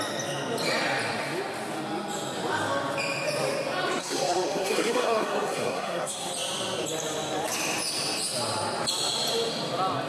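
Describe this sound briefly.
Doubles badminton rally in an echoing hall: repeated sharp racket hits on the shuttlecock and players' footsteps on the court, with voices in the background.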